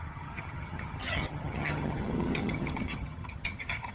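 Nylon zip tie being pulled tight around headlight wiring: a short zipping rasp about a second in, the loudest sound, followed by scattered light clicks of the plastic tie and wires being handled.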